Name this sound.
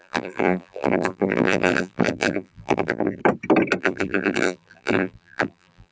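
boat hull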